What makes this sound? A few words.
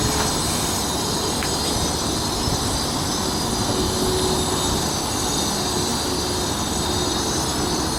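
insect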